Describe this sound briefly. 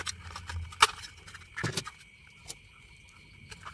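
Plastic casing of a Xiaomi Mi Repeater Pro Wi-Fi repeater being handled and fitted back together, giving scattered light clicks and knocks of plastic parts.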